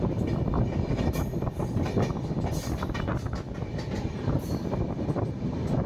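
Train running at speed, heard from on board with the camera at an open window: a steady rumble of wheels on the track with scattered clicks.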